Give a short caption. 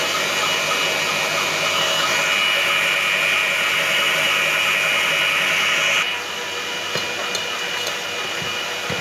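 Kitfort stand mixer whirring steadily at high speed as it whips egg whites into meringue.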